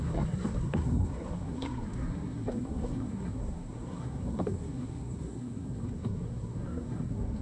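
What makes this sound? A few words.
kayak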